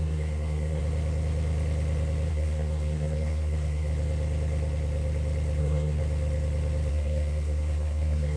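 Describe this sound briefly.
BMW E92 M3's S65 4.0-litre V8 cold-starting through the M Performance exhaust.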